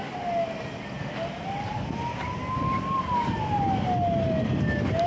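Emergency-vehicle siren wailing, a single tone sweeping slowly up and down about once every four seconds, with a low rumble over the last couple of seconds.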